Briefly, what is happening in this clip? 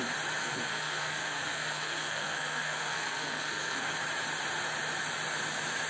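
Hot-air rework gun blowing steadily onto a graphics card's circuit board, reflowing solder to reattach a small capacitor: an even airy hiss over a low hum.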